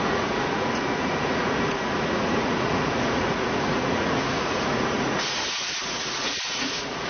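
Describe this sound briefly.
CNC lathe running with coolant spraying, a steady hiss under a faint steady machine whine.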